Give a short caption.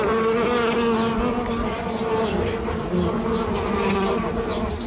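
A flying insect buzzing faintly.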